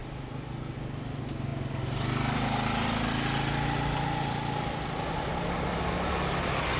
中山東路一段223巷129弄, Zhongli Dist. - the train passes by
Small Railway crossings, motorcycle sound, the train passes by, Binaural recordings, Zoom H6 XY